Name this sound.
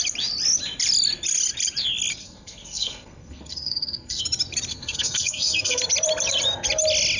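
brambling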